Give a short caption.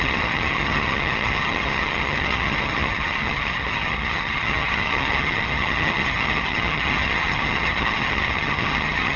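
Steady rush of wind over the microphone of a camera riding along on a fast road-bike descent, with no breaks or changes.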